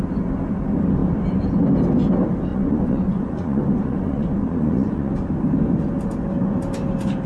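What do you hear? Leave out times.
Cabin noise inside a Korail Nuriro passenger train car under way: a steady low rumble with faint scattered rattles and a thin steady hum.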